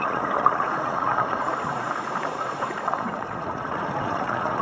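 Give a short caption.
Underwater ambience on a reef with scuba divers around.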